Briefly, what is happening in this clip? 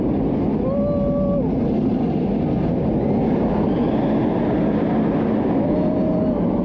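Kumba, a B&M steel looping roller coaster, heard from a rider's seat: the train runs loud and steady along the track, with wind rushing over the microphone.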